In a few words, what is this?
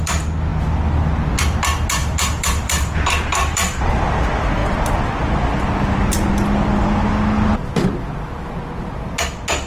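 hand tool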